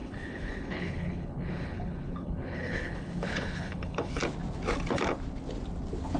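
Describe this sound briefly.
Scattered knocks and handling clatter in a small aluminium boat.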